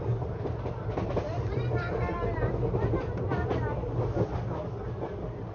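ICF passenger coach of an express train running at speed: a steady low rumble of wheels on the track with scattered knocks and rattles.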